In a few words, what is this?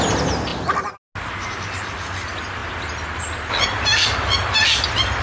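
wattlebird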